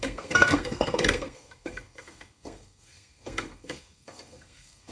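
Spatula stirring and scraping a dry, crumbly flour-and-nut mixture against the inside of a metal kadai. There is a loud stretch of dense scraping in the first second and a half, then lighter, irregular scrapes and taps.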